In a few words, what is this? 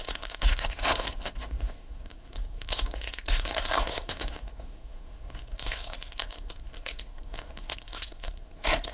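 card pack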